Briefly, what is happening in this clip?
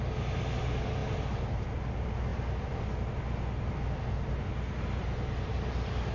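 Truck engine and road noise while driving: a steady, loud low drone.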